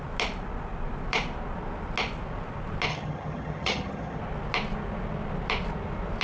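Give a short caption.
Ceramic knife slicing a banana on a wooden cutting board.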